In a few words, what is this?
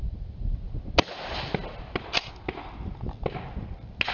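rifle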